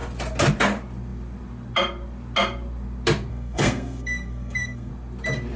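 Microwave oven being loaded and set: several knocks and clunks as the door and dish are handled, then three short keypad beeps near the end as the 45-second time is entered to melt butter. A steady low hum runs underneath.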